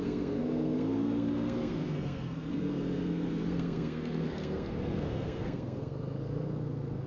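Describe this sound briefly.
Snowbike (dirt bike fitted with a track and front ski) engine running under load, its pitch rising and falling again and again as the throttle is worked, over a steady hiss and scrape of the track and ski through snow.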